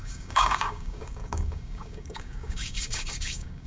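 Handling noise from a styrofoam ball and cone held in the hands, rubbing against each other: a short sharp scrape about half a second in, then a soft rubbing hiss near three seconds.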